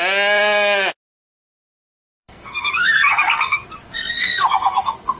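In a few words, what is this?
goat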